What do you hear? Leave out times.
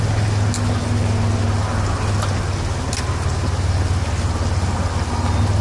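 Steady outdoor background noise: a low hum under an even hiss.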